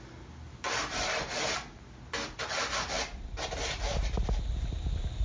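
White chalk scraping and rubbing across a gesso-toned canvas in a series of separate strokes, shorter and quicker about two-thirds of the way through. Near the end come a few dull knocks, then the sound cuts off suddenly.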